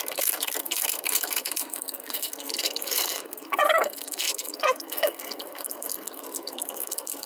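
Fluid dripping and trickling from a just-loosened Corvette oil cooler line: rapid, irregular drips with a few louder plops about three and a half and four and a half seconds in.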